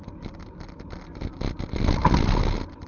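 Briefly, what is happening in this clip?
Wind rumbling on the microphone of a camera carried along on a moving bicycle, swelling in several louder gusts.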